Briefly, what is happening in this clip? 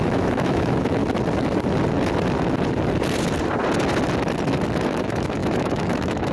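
Mariner Magnum II two-stroke outboard running at speed, with water rushing off the hull and heavy wind buffeting the microphone.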